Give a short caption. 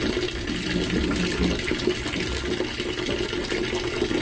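Knife slicing carrots into strips on a plastic cutting board, faint against a steady rushing noise with a low hum that runs throughout.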